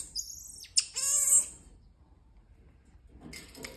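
Marmoset giving short high-pitched chirps and a brief warbling trill in two bursts in the first two seconds, with a sharp click about a second in. The last moments bring a few faint high calls.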